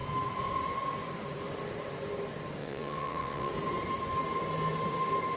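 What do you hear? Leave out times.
Narrow-gauge Great Laxey Mines Railway train running on its rails.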